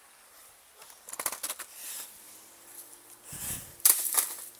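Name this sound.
laptop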